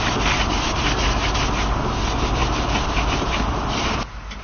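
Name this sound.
drill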